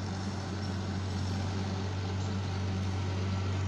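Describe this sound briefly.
Massey-Harris 22 tractor's four-cylinder engine running steadily as the tractor drives across the field, growing gradually louder as it comes nearer.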